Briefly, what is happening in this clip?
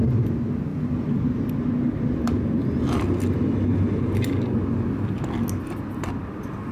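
Small crackling clicks and crinkles of thin clear cast resin being peeled and snapped away from window parts and blue silicone moulds.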